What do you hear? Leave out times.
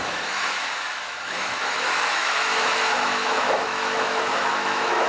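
Corded electric jigsaw running continuously, its blade sawing through a large panel.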